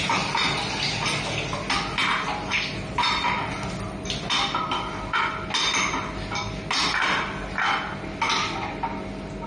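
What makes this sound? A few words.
wrench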